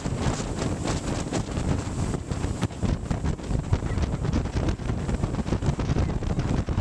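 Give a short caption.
Jet boat running at speed on a river: a loud steady rush of engine, water jet and spray, with wind buffeting the microphone.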